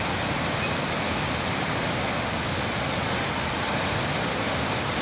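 Muddy river in flood, rushing and churning over a drop in one steady, unbroken rush of turbulent water. It is in spate and carrying sediment and bed material downstream.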